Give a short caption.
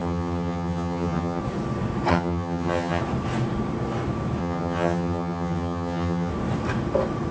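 Light scattered clicks and taps of a steel rule and pencil being handled against a guitar's wooden rims as positions are marked, over a steady faint hum.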